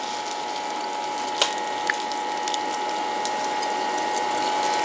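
Steady mechanical whirring with a constant whine underneath, from a machine running nearby; a single sharp click about one and a half seconds in.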